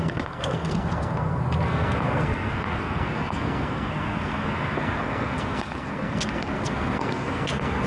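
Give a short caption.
Tennis balls being struck by racquets and bouncing on a hard court during a rally.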